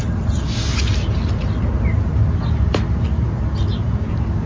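Pruning snips cutting Kyoto fushimi pepper stems, three sharp clicks: one just after the start, one about three seconds in and one near the end, with leaves rustling between them. A steady low rumble runs underneath.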